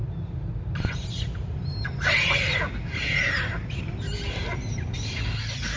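Young macaques squealing and screaming in loud shrill bursts as they wrestle, starting about one and a half seconds in, over a steady low rumble.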